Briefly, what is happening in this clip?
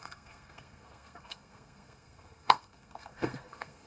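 Scattered light clicks and taps, about half a dozen, as a metal camshaft front bearing and its small cardboard box are handled.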